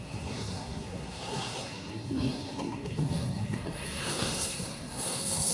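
Freight train cars rolling past close by at speed: a steady rumble of steel wheels on the rails, with a faint high wheel squeal in the middle and a few sharp clacks near the end.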